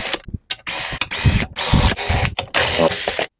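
Cordless impact driver spinning oil-pan bolts out of a Ford 4.6L V8 block, in about six or seven short bursts. The longest and loudest burst comes about two and a half seconds in.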